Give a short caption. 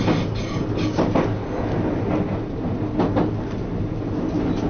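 JR West 221 series electric train running.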